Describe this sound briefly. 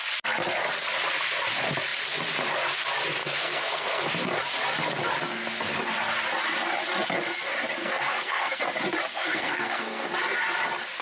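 Sliced onions sizzling steadily in hot oil in a large aluminium biryani pot, stirred with a long slotted ladle.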